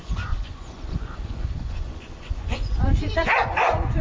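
A dog yelping and barking, building to two loud barks in quick succession near the end.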